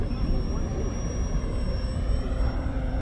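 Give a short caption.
Radio-controlled model aeroplane's electric motor and propeller running up to full power for take-off.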